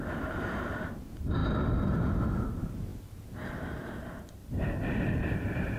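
Close-miked breaths and blowing into the microphone: a few separate slow breaths with short pauses between them, the loudest and deepest about one and a half seconds in.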